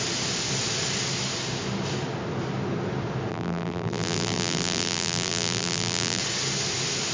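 Fog machine hissing as it jets out smoke, easing off about two seconds in and coming back strongly about four seconds in. Under it, the steady low hum of a powerful mobile extraction fan.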